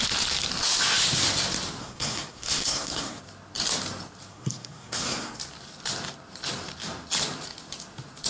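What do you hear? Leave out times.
Foil trading-card pack wrappers crinkling and rustling as they are handled.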